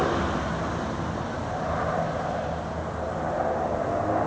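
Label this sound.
engine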